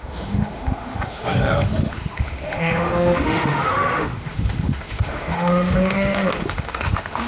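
Cattle mooing, several long calls of about a second each following one another, from a herd just turned out of its winter barn onto pasture.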